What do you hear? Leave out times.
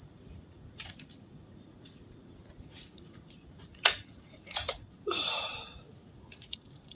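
An insect trilling steadily in one high tone, with a few scattered sharp clicks and knocks.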